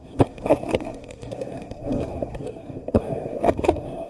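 Airsoft guns firing single shots: about six sharp snaps at uneven intervals, two close together early, one near a second in, then three in quick succession in the last second.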